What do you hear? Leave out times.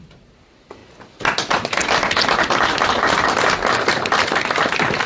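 Audience applauding.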